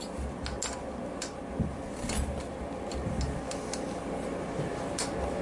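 Scattered light metallic clicks and taps of a small hand tool on the intake manifold bolts of a 1997 Harley-Davidson Evolution V-twin, as the bolts are backed off by hand, with a sharper click about a second in and another near the end.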